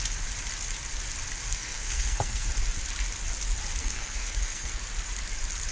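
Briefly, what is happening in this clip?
Thunderstorm rain falling steadily: an even hiss with scattered sharper drips and ticks.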